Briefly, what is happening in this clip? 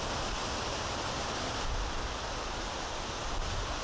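Lake Michigan surf breaking on the shore: a steady, loud wash of crashing waves and whitewater that swells and eases, with a low rumble under it.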